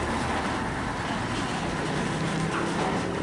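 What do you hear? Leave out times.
Heavy diesel trucks hauling crane sections driving past close by, their engines running loud and steady.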